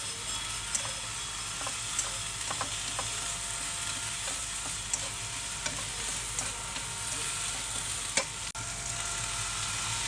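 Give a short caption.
Beef and sliced onion sizzling in a hot stone-coated frying pan, with wooden chopsticks stirring and tapping in short clicks.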